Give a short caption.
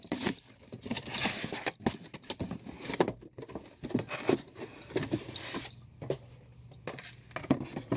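Cardboard comic box being folded and assembled by hand: stiff card panels and flaps scraping, rubbing and creasing, with irregular knocks as they are pushed into place.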